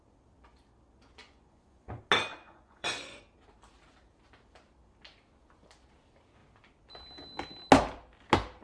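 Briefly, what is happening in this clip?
Kitchen dishes and containers being handled, clinking and knocking in scattered bursts.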